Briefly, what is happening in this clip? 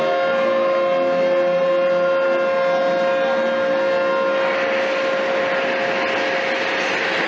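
Ship's horns sounding a long, steady chord at a warship's launch down the slipway.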